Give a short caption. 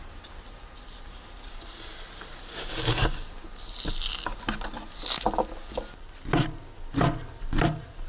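Hand food preparation: scattered knife clicks and scrapes against fruit and steel bowls.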